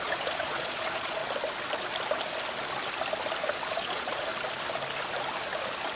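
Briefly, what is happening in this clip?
Small rocky mountain stream trickling and flowing over stones, a steady rush of water.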